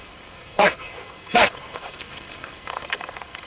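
A black retriever barks twice, short and loud and close by, under a second apart, followed by faint rustling.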